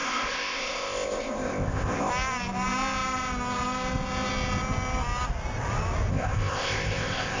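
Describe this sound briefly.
Several racing snowmobiles climbing a snow slope, their engines running together at steady, high pitches.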